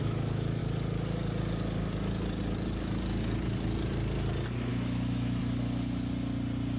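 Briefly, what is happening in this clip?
Simplicity S1227 two-stage snow blower running steadily under load while its auger and impeller chew through deep snow and throw it from the chute.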